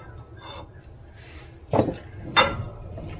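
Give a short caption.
Metal clinking and knocking as a square steel bar and hand tools are handled against the steel cover of an Eaton self-adjusting truck clutch.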